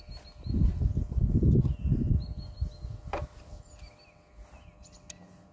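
Small birds calling in short runs of three or four quick high notes, repeated several times, with other brief chirps between. A low rumbling noise dominates the first half.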